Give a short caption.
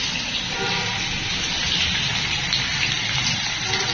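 Potato chunks frying in hot mustard oil in a non-stick kadai.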